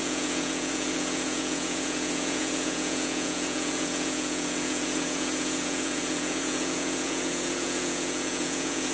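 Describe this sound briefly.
Drywall hopper gun spraying orange peel texture on compressed air: a steady machine hum under a constant high hiss of air and mud leaving the nozzle.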